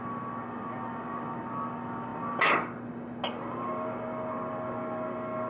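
Salvaged electric linear actuator's motor running with a faint steady whine under a 45-pound water-jug load. A sharp click comes about two and a half seconds in and a fainter one just after; a new, lower tone then runs for about two seconds.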